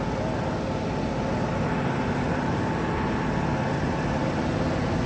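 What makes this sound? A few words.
truck engine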